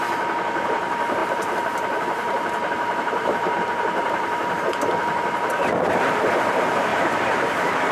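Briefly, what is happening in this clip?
Hankyu 9300 series electric train running at speed on the Kyoto Line.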